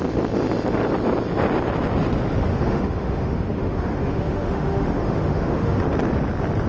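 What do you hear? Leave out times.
Yamaha YS 125's single-cylinder four-stroke engine with a LeoVince exhaust, pulling steadily on an easy uphill ride, mixed with heavy wind noise buffeting the helmet-mounted microphone.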